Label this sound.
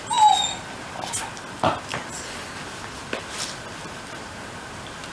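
dog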